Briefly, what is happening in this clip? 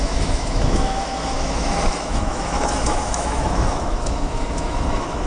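Wind buffeting the camera microphone and tyre rumble on a ride uphill on an electric scooter in power mode at about 25–30 km/h, a steady low rush with no engine note.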